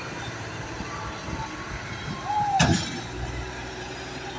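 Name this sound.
combine harvester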